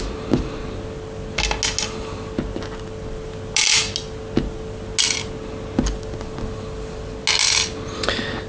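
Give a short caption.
Small gas-blowback pistol parts (screws, pins, O-rings) being dropped into a tray: a scattering of light clicks and clinks.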